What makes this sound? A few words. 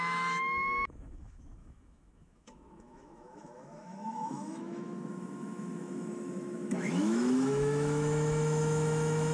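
thickness planer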